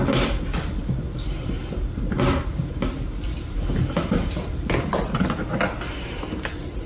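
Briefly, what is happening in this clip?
Scattered clicks and knocks of hard plastic being handled as a screw is backed out of a toy ride-on ATV's plastic seat and the seat is worked loose.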